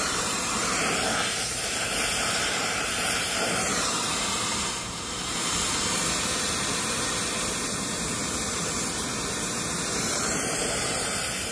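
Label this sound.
torch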